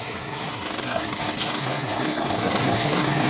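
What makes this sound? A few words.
diesel locomotive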